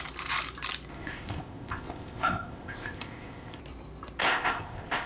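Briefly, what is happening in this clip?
Metal fork and serving utensil scraping and clinking against a baking dish as baked breaded chicken pieces are lifted.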